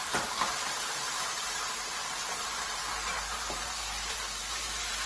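Pieces of salt cod deep-frying in hot oil: a steady sizzle, with a couple of light clicks about half a second in.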